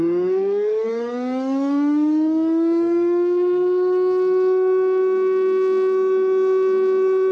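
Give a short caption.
STL-10 electromechanical tsunami siren sounding its short alert in a weekly test. It winds up.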